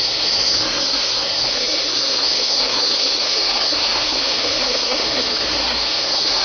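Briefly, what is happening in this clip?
Parrot AR.Drone 2.0 quadcopter's electric motors and propellers whining in flight, the pitch wavering up and down as the throttle changes.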